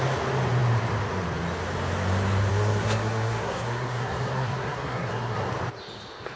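Street traffic: a motor vehicle's engine hum with road noise, its pitch shifting a little. It cuts off suddenly near the end.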